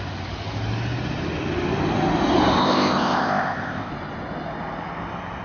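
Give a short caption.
Diesel engine of a 2023 GMC Sierra 3500 HD pickup towing a fifth-wheel trailer, running as the rig makes a tight turn and drives past.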